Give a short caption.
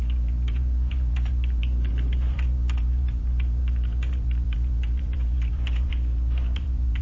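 Typing on a computer keyboard: a quick, irregular run of key clicks with short pauses between words, over a steady low hum.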